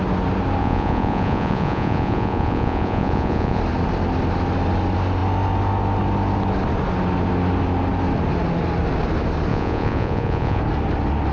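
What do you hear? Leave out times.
A road vehicle's engine running under way, its pitch drifting up and down, over a steady rush of road and wind noise.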